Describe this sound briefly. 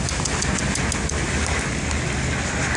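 Car engine idling steadily.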